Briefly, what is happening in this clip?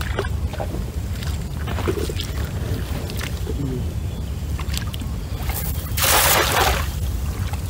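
Small sloshes and splashes of someone wading through shallow muddy water.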